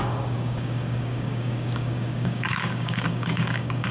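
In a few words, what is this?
spatula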